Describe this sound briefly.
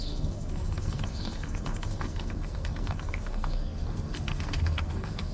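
Computer keyboard typing: a steady, irregular patter of keystrokes over a low background hum.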